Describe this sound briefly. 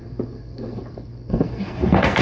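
Hands handling hard plastic toy parts and their clear plastic packaging, with clacking and rustling.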